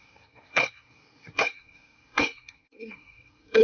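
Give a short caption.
Machete chopping into a bamboo tube.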